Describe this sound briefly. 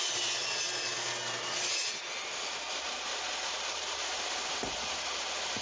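Portable table saw cutting through a short log.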